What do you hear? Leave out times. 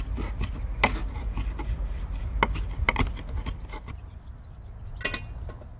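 Kitchen knife chopping fresh herbs on a wooden cutting board.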